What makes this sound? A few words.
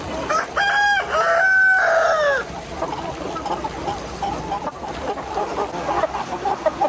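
chicken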